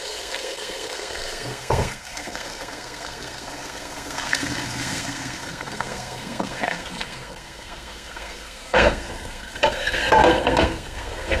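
Water running from a kitchen faucet into a large metal pot. Then come several loud metal knocks and clanks as the pot is set down on a gas stove's grate, followed by a few light clicks near the end.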